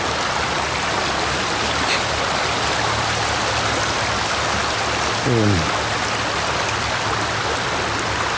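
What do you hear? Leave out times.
Steady rush of flowing river water.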